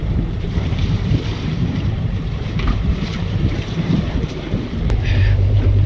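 Wind buffeting the microphone with waves washing around a small boat on open water. About five seconds in, a steady low hum takes over.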